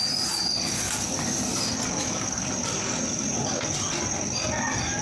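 A steady high-pitched insect trill in the background, with faint scratches and light taps of a slate pencil writing on a slate.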